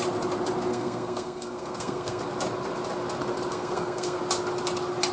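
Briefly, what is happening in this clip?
Steady hum of a ventilation fan with one steady pitched tone through it, and scattered faint clicks and ticks.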